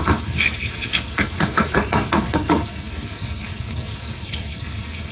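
A spoon clicking against the pot as a garlic butter sauce is stirred, about four quick clicks a second, stopping about two and a half seconds in. Under it and after it, the garlic and spices sizzle steadily in the butter.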